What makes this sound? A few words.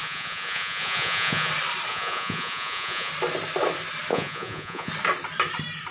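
cooking pan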